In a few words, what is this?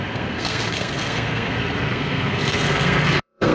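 traffic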